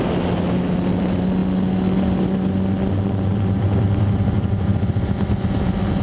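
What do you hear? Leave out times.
DJI Phantom 2 quadcopter's T-Motor MN2214 brushless motors and propellers whirring steadily in flight.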